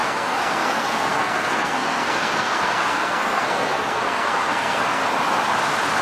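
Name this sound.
jet engine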